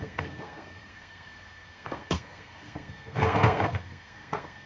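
Plastic K'nex pieces of a toy excavator model clicking and rattling faintly as it is handled: a few sharp clicks, with a short clatter about three and a half seconds in.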